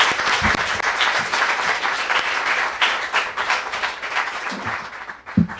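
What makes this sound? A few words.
audience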